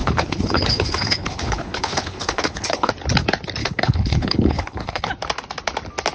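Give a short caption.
Horse hooves clip-clopping on a paved road, a quick steady run of sharp strikes with a low rumble beneath.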